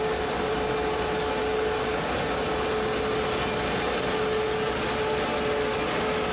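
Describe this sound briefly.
Taiwan Railway E1000 push-pull express's electric power car passing close by, a steady electric whine over running noise.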